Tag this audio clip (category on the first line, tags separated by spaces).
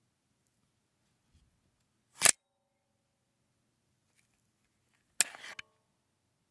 Sound effects > Other mechanisms, engines, machines
Gun Pistol Firearm Weapon